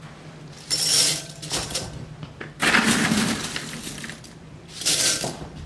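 Brittle dried green and yellow beans rustling and clattering as they are scooped up by hand and dropped, three handfuls in turn.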